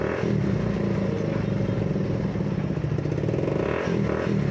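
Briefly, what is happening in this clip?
Bajaj Pulsar NS160 FI's single-cylinder engine running steadily at idle.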